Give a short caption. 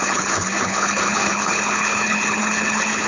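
Electric kitchen grinder switched on, grinding torn pieces of roti.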